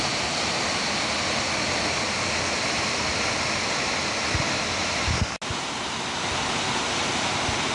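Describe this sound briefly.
Mountain waterfall pouring over rocks, a steady loud rushing of water.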